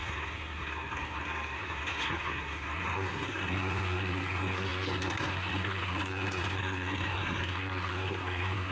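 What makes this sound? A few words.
backhoe loader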